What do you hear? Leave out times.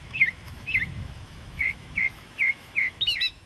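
A small bird chirping over and over in quick runs of short, downward-slurred notes.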